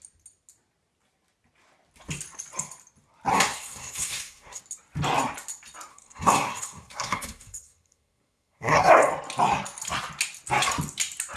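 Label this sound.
dog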